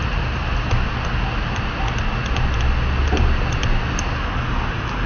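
Irregular light clicks and ticks of a stylus on a tablet screen as handwriting is written, over a steady low hum.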